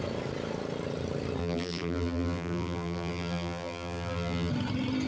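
Motorcycle engines running as a group rides along, a steady engine rumble with wind noise. There is a brief hiss about one and a half seconds in, and the engines ease off after the middle and pick up again near the end.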